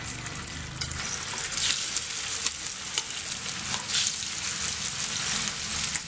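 Marinated seer fish pieces shallow-frying in hot oil, sizzling with frequent sharp crackles. The sizzle grows louder about one and a half seconds in, as more pieces go into the pan.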